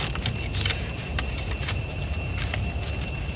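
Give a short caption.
Light wooden clicks and knocks as sticks are handled and fitted into a stick dome frame, over a steady high-pitched whine and a low background rumble.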